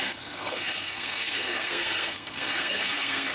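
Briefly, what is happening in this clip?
Electric angle grinder cutting through steel bar, a loud steady grinding hiss with two brief dips.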